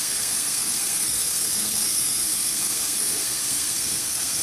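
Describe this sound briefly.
Hurco CNC vertical mill running a small cutter at high spindle speed, cutting a linen phenolic clevis blank.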